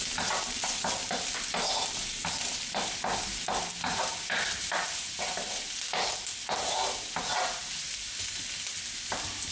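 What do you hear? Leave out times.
Minced garlic sizzling in hot oil in a nonstick wok.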